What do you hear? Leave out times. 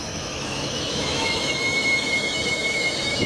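DB Class 102 (Škoda 109E) electric locomotive and its double-deck coaches running close past, wheels rumbling on the rails, growing louder.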